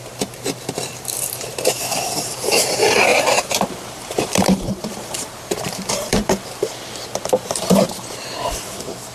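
A knife slitting packing tape on a cardboard box, with a scraping, tearing stretch, then the cardboard flaps being pulled open with rustles and three sharp knocks.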